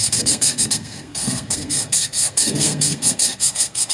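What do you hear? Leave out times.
Felt-tip marker scratching on paper in rapid back-and-forth strokes while colouring in a shape.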